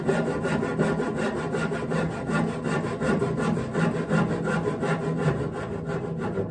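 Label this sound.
handsaw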